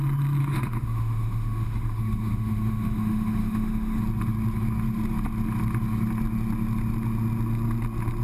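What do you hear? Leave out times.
Yamaha R1 inline-four motorcycle engine running under way, heard from the fuel tank.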